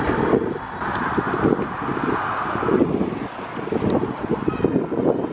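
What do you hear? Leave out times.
Wind buffeting the microphone outdoors, with a car's engine and tyres as it drives slowly off through a car park.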